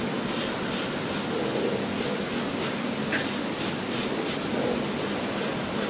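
Merkur 33C double-edge safety razor scraping through stubble on the chin in quick, faint, short strokes, about two or three a second.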